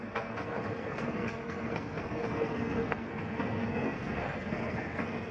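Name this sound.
diesel locomotive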